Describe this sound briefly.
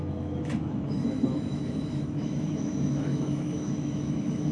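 Passenger train running at speed, heard from inside the carriage: a steady rumble with a low hum.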